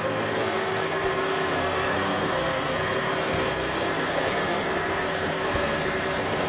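CNC milling machine's spindle running steadily with an end mill cutting a main journal on a model boxer-six crankshaft turned in a rotary fourth-axis chuck: a constant whir with a steady whine through it.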